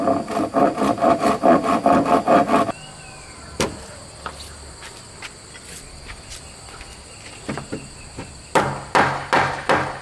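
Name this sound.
hammer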